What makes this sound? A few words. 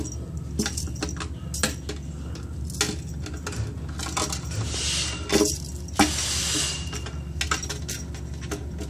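cat toy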